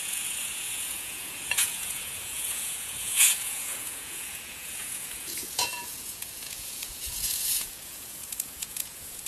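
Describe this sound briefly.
Vegetables sizzling in a cast-iron skillet over a charcoal shichirin, with scattered clicks of metal tongs against the pan as pieces are turned and lifted out.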